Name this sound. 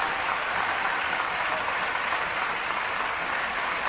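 applause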